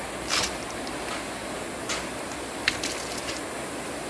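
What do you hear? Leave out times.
Steady hiss of rainforest and river ambience, with a few irregular sharp clicks and clanks from walking on a steel-mesh suspension bridge deck.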